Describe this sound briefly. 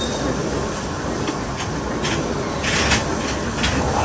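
Keihan electric train heard from behind the driver's cab as it slows to a stop at a station.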